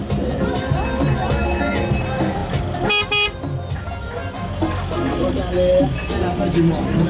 Rue des Platanes, Réunion - 20200624 21H corteges electoral CILAOS
Cortège electoral CILAOS